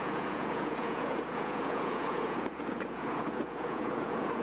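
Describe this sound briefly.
Miniature ride-on train running along its track, heard from on board: a steady rolling noise of wheels on rail.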